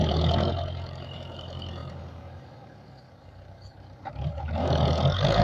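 Belarus tractor's diesel engine working under load while pulling a soil-laden trailer, revving hard twice: briefly about half a second in, then longer toward the end, and running steadily between.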